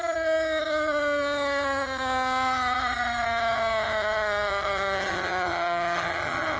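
Mechanical siren on a 1937 Ford fire truck winding down: one long wail, steadily falling in pitch, with a low engine rumble underneath that grows near the end.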